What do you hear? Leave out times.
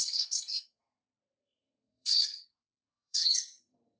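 A caged sogok ontong sunbird singing.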